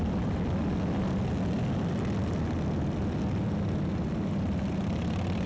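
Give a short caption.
A procession of cruiser motorcycles riding past, their engines making a loud, steady combined rumble.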